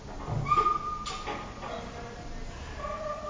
Kochanowskiego, Poznań - gas meter
regular whine and tapping of a gas meter on a staircase of an old apartment building. muffled conversations from behind the door. bit of traffic from the front of the building. (roland r-07)